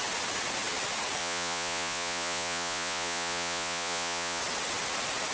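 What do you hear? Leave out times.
Waterfall and mountain stream pouring over rocks, a steady rushing hiss.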